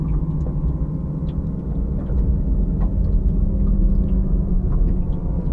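Motorboat engines droning steadily, with faint scattered ticks over the top.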